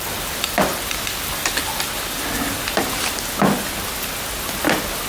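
About half a dozen light, sharp clicks and taps at uneven intervals over a quiet background, the loudest about three and a half seconds in and about four and a half seconds in.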